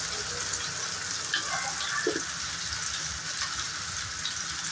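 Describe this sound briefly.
Bottle gourd curry sizzling in a non-stick kadai with a freshly added spoonful of ghee, in a steady hiss. A steel spoon stirs through it, scraping and clinking against the pan now and then.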